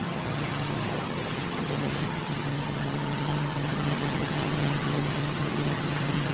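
Steady low background rumble, with a faint brief high note about one and a half seconds in.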